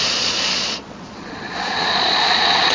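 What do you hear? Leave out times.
A woman breathing deeply and audibly while holding a yoga pose.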